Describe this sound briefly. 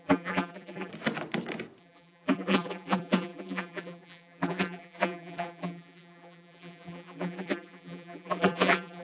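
Small hand ratchet with a 10 mm socket clicking in repeated short bursts, mixed with knocks and rattles of hard plastic trim, as quarter-turn fasteners on the rear engine-bay trim are undone and popped loose.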